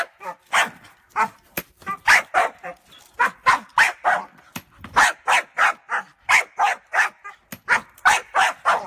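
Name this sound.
dog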